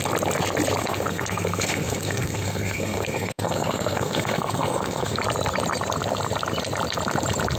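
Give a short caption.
Thick fish curry (kulambu) boiling in a pot: a steady bubbling with many small pops and crackles.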